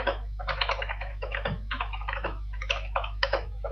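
Typing on a computer keyboard: a fast, uneven run of key clicks, over a steady low hum.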